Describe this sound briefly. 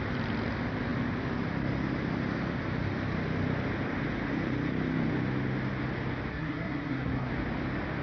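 Steady road traffic on a busy city avenue: engine hum and tyre noise from passing cars and buses.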